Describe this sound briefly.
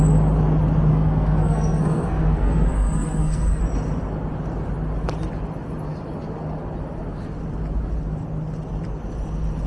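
Road traffic.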